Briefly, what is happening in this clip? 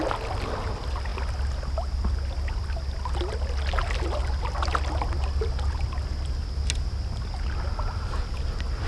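River water lapping and trickling close to a GoPro's microphone, with small scattered splashes over a steady low rumble. A faint, steady high-pitched whine runs underneath.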